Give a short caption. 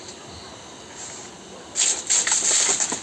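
A dog's claws scrabbling and scraping on a tree trunk and its paws rustling dry leaves as it leaps up the tree again and again, in irregular bursts of scratchy clicks. The dog is trying to get at an animal up in the tree.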